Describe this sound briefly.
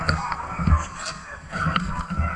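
A pack of deer hounds baying together in a continuous chorus of overlapping calls while running a deer.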